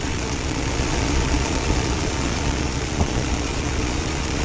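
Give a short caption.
Steady engine drone and road noise inside the cabin of a moving intercity bus.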